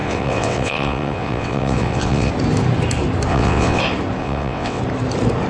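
A kitchen knife cutting kernels off a corn cob on a plastic cutting board: quiet cutting sounds, with two sharp clicks about three seconds apart.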